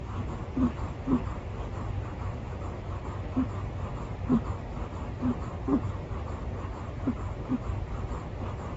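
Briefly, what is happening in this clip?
Sleeping kitten snoring.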